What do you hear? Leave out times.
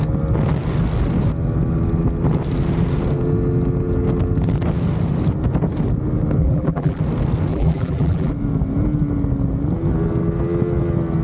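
Motorcycle engine running at speed with wind rushing over the microphone.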